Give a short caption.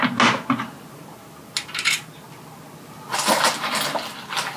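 Single-stage reloading press cycled to seat a bullet on a 7.62x25mm Tokarev case.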